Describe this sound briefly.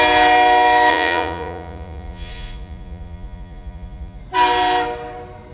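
Train horn sounding a chord of several steady tones.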